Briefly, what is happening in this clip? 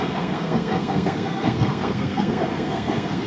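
Wooden railway passenger coaches rolling past, their steel wheels rumbling and clicking over the rail joints.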